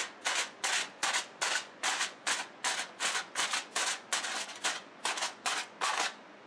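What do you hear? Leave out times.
Aluminium foil stretched over a baking dish being poked full of holes, a sharp crackle with each poke.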